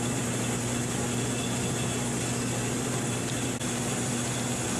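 Vacuum pumps of a reflow oven running steadily as the process chamber is pumped down, with the turbo pump taking over from the roughing pump: an even mechanical hum.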